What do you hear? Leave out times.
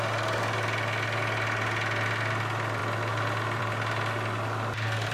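Electric desk fan running: a steady motor hum under an even rushing noise.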